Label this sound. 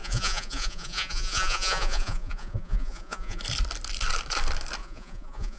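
foil wrapper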